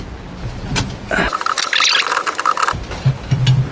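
Steel bicycle brake (Bowden) cable being fed by hand through a drilled hole in a metal plate: faint scrapes and small clicks, with a louder bout of metallic rattling and scraping about halfway through.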